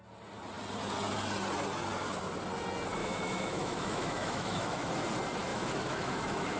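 Boeing 737-500 airliner's CFM56 turbofan engines on landing approach: a steady rushing jet roar with a faint high whine, fading in over about the first second.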